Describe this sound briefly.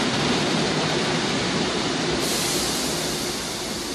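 Busan Metro Line 3 train pulling out beside the platform screen doors: its electric motors whine, rising in pitch as it speeds up, over steady rolling noise. The noise fades as the train moves away.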